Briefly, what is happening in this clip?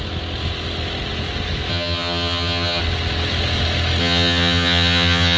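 Small outboard motor pushing an inflatable dinghy, running at a steady speed and growing gradually louder as the boat approaches.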